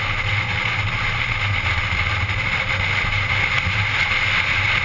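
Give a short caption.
Car engine and tyre/road noise heard from inside the cabin while driving.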